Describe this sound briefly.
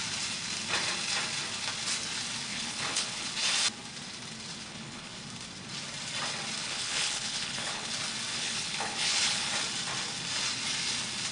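Sliced red onions sizzling in hot coconut oil in a pan, stirred with a wooden spatula that scrapes and taps against the pan now and then.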